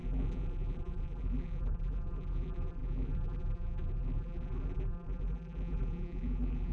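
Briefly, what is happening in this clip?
Class 840 RegioSpider diesel railcar running, a steady heavy rumble of wheels and running gear heard close to the bogie.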